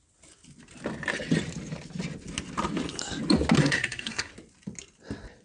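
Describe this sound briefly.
Intake manifold being lifted off the engine and handled.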